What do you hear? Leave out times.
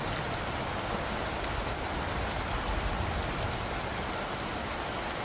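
Steady rain falling, a dense even hiss with a fine patter of drops.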